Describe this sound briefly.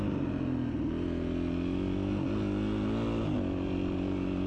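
Yamaha WR250F four-stroke single-cylinder dirt bike engine running close by, its pitch rising and falling several times as the throttle is opened and eased off.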